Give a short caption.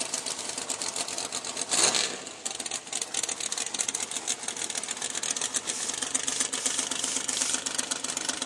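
Drag-race Fox-body Ford Mustang's engine running at a loud, choppy idle with a rapid pulsing beat.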